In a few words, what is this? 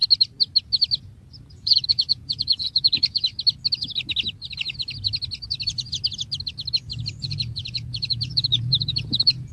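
bird chicks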